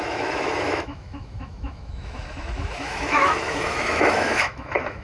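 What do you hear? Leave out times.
Power drill driving pan-head screws down through corrugated tin sheeting.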